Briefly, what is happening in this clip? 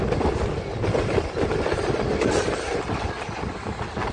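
Passenger train coach running at speed, heard from aboard: a steady rumble of steel wheels on the track with many irregular clicks and knocks from the rail joints.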